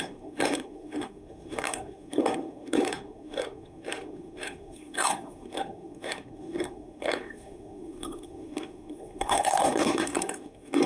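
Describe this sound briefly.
Close-miked crunchy chewing.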